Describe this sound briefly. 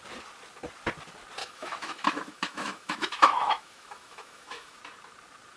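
Kitchen handling sounds: a plastic bag crinkling in quick bursts, with clicks and knocks of things being set down and a plastic jar being handled.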